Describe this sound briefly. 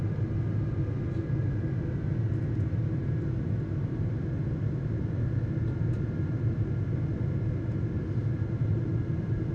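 Steady cabin noise of a Boeing 777-200 airliner in flight: a deep, even rush.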